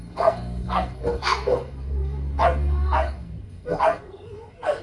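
Dogs barking repeatedly, short sharp barks at roughly two a second with uneven gaps.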